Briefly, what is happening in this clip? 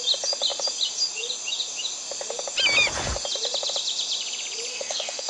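Birds chirping, with repeated short falling chirps and rapid rattling trills.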